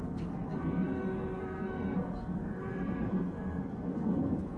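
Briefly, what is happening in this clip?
Korail Nuriro electric multiple-unit train running, heard inside the passenger car: a steady low rumble with a few faint clicks and knocks from the carriage.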